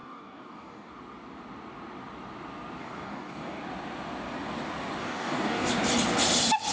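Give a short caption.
A short electric-hauled train, two locomotives with one coach, passing at speed.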